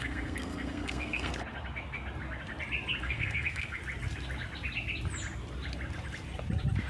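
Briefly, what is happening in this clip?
Birds calling with short repeated chirps over a steady low background rumble.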